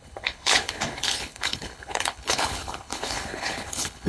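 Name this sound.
plastic bag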